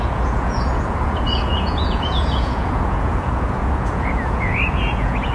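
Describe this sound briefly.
Steady hum of distant city traffic with small birds chirping and twittering on and off above it.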